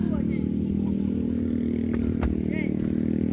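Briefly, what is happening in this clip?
Engine of a wooden passenger boat (perahu) running steadily under way, a dense, even low hum.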